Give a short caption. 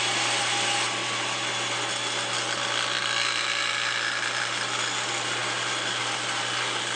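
Table saw switched on and running steadily, ripping a length of 2x4 lengthwise into a narrow strip.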